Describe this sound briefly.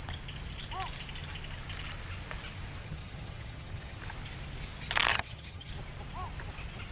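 Insects droning on one steady high note.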